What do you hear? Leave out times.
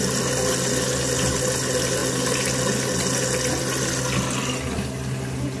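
Candy washing machine in test mode filling with water.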